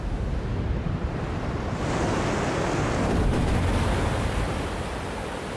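Rushing water: a steady torrent with no distinct splashes, growing louder about two seconds in and easing off toward the end.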